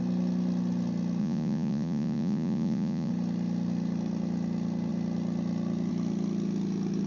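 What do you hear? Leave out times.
Jaguar D-Type's high-compression straight-six engine, running through its side exhaust.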